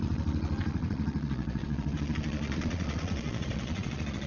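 Auto-rickshaw engine running with a rapid, even putter.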